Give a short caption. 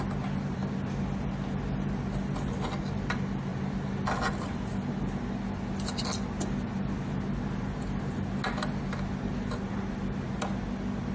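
Plastic Cat 6 RJ45 keystone jack handled by fingers on a wooden desktop: scattered light clicks and short scrapes.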